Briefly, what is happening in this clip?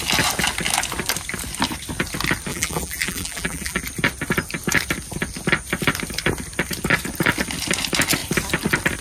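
Stray cats eating, with faint, irregular crunching and clicking of chewing throughout.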